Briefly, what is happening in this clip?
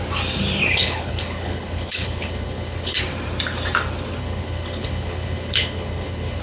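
Close-up eating sounds.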